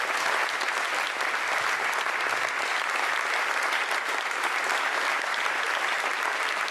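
Large audience applauding steadily, a dense patter of many hands clapping, some of the crowd on their feet.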